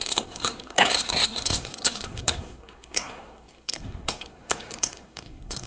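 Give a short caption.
Clay poker chips being shuffled by hand on the felt table: a run of light, irregular clicks as the chips knock together.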